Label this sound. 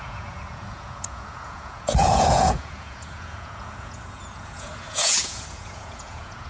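exhaust flamethrower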